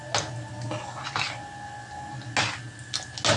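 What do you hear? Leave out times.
Metal spoon stirring a thick yogurt mixture in a bowl: soft wet squelching, broken by a few sharp clicks of the spoon against the bowl.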